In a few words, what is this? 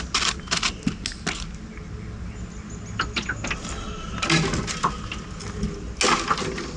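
fishing boat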